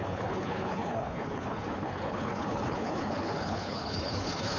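Steady street traffic noise: motor vehicles running, with a faint rising whine about halfway through and a single click near the end.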